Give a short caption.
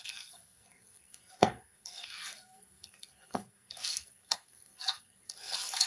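Ghee and powdered sugar being creamed by hand in a stainless steel bowl: soft, quiet swishes of the mixture with scattered sharp clicks and taps against the steel.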